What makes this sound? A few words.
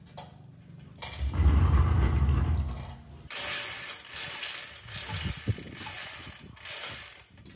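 small parts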